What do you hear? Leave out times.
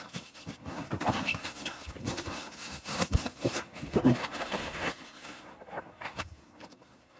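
Unpacking noise from a cardboard box: knocks and bumps as plastic vacuum attachments and hoses are lifted out.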